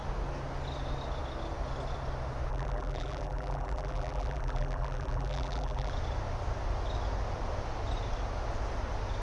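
Steady outdoor background: a continuous rushing noise with a low hum underneath, and short, faint high chirps scattered through it.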